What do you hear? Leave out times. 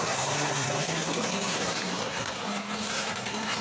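Citroën DS3's engine revving up and down repeatedly as the car slides in circles on loose gravel, over a steady hiss of tyres spraying gravel.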